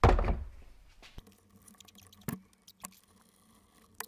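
A coil-on-plug ignition coil being handled and fitted down into a Ford 4.6L V8 engine: a loud burst of handling noise lasting about a second that cuts off suddenly, then a few sharp clicks and knocks.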